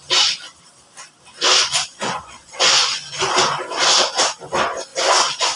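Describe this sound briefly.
Soapy clothes being scrubbed and squeezed by hand in a plastic basin of water.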